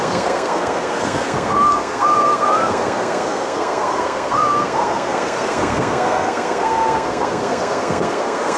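Steady rushing wind on the microphone, with a brief click at the very start and a handful of short whistled notes, some gliding upward, through the middle.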